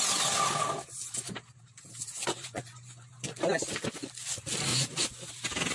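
A power tool working an aluminium sliding-door frame profile, loud and harsh, stopping about a second in. After it come scattered knocks and clatter as the long aluminium frame lengths are handled.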